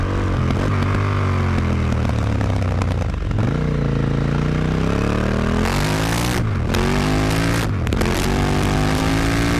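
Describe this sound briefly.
KTM 950 Adventure's V-twin engine running through an Akrapovic exhaust with its dB killer fitted. The revs rise and fall again and again.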